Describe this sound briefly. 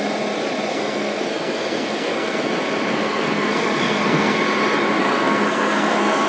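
Diesel engines of a JCB backhoe loader and farm tractors running as a steady hum.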